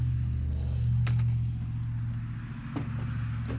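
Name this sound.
engine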